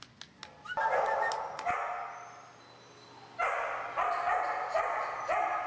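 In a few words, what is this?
dog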